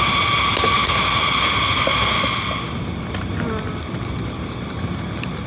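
A steady, high-pitched buzzing hiss with two short clicks, fading out about two and a half seconds in. Then a metal ladle stirs chicken curry in an iron wok, with a few faint clicks against the pan.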